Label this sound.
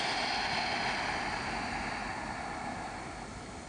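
breathing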